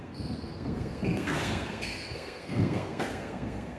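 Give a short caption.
A squash rally.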